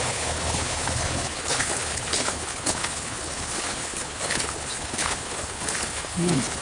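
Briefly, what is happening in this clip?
Close handling and rustling noise.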